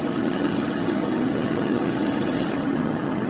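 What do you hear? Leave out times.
Genmitsu LC-50+ laser cutter running as it cuts 3 mm plywood: a steady mechanical hum.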